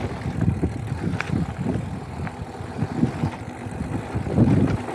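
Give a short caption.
Mountain bike ridden along a dry dirt trail: tyres rolling over dirt and small stones, with the bike rattling and clicking over bumps.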